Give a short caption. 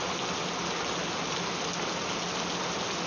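Steady rain: an even hiss of falling drops on a surface, with a low steady tone underneath.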